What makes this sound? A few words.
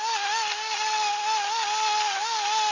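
lawn mower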